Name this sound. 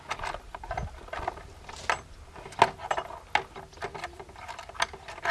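chainsaw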